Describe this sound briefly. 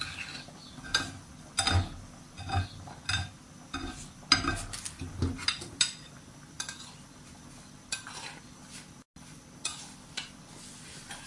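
A metal spoon stirring and scraping a gritty paste of coffee grounds, sugar, lemon and oil on a plate, with irregular clinks of spoon against plate.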